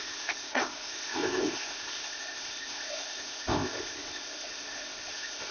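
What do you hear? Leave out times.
Tap water running into a stainless steel sink, a steady hiss.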